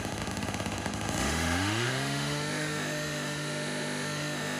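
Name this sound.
brush cutter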